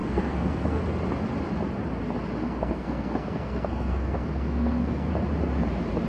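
Busy city street traffic: city buses and cars running past, with a steady low engine rumble.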